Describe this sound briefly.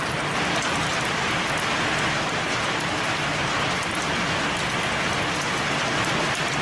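Heavy rain mixed with hail pelting a concrete ledge and leaves: a steady, dense hiss full of small rapid impact clicks, unbroken throughout.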